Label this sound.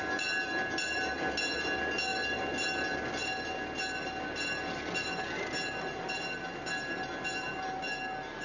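locomotive bell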